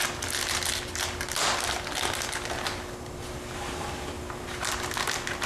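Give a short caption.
Plastic bag of pre-cut cotton cleaning patches crinkling and rustling in gloved hands as a patch is pulled out.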